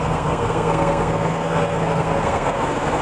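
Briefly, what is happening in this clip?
Diesel engine of a yellow Class DR on-track maintenance machine running as it passes close by, with a steady whine over the engine note.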